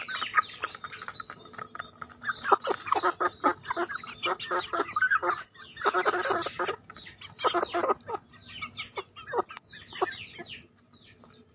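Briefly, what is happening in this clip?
Young Bangkok game chickens, about three months old, clucking in short, frequent calls as they peck feed off stone paving.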